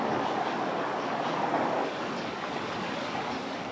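Steady outdoor ambient noise by open water, an even hiss with no distinct events, dropping slightly about halfway through.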